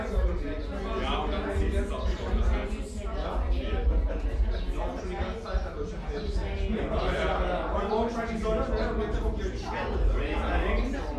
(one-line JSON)
{"title": "berlin, manteuffelstraße: club - the city, the country & me: exibition of heiner weiss", "date": "2015-03-22 00:18:00", "description": "field recordings and photo exibition of heiner weiss\nthe city, the country & me: march 22, 2015", "latitude": "52.50", "longitude": "13.43", "altitude": "40", "timezone": "Europe/Berlin"}